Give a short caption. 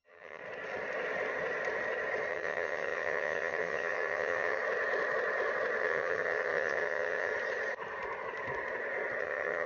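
O-scale model locomotive running along the track.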